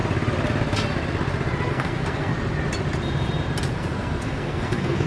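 Steady rumble of passing motorbike traffic, with a few sharp clinks of metal utensils and bowls spread through it.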